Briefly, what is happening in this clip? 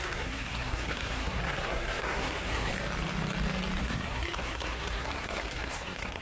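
Steady rain falling on a transparent umbrella and the wet street.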